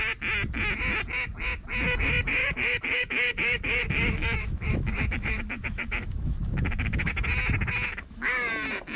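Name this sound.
snow geese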